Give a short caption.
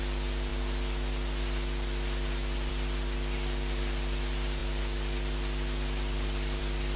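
Steady electrical mains hum with an even hiss over it, unchanging throughout: a held silence with only the background noise of the recording.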